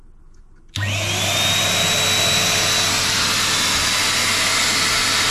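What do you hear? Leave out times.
Clicks and knocks of a Henry vacuum cleaner being handled and screwed back together.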